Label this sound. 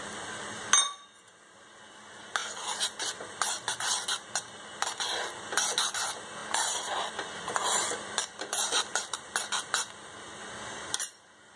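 spoon stirring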